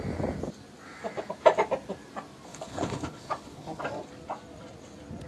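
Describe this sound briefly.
Aseel chickens clucking in short, scattered calls.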